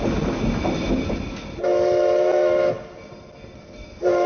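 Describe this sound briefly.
Steam locomotive's chime whistle, a chord of several notes, blown in a series of blasts.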